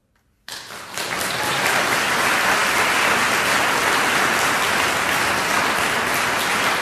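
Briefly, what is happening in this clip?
Audience applauding.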